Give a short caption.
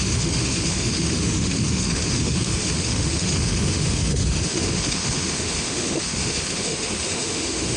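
Heavy rain pouring steadily in a thunderstorm.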